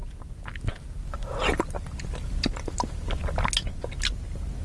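Mouth sounds of someone tasting tomato soup from a plastic spoon: scattered lip smacks and small clicks, with a longer sip about one and a half seconds in.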